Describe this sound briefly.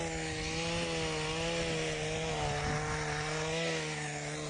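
Chainsaw.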